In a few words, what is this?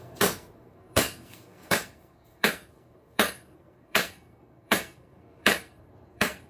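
hammer on anvil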